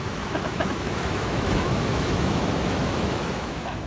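Ocean surf: small waves breaking and washing up the sand in a steady rush that swells and eases again toward the end.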